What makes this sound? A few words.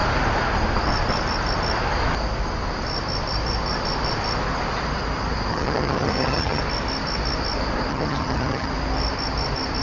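insects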